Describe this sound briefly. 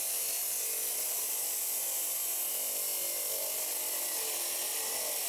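Hukan abrasive chop saw starting up.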